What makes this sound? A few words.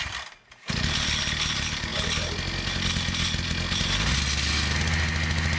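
dirt bike engine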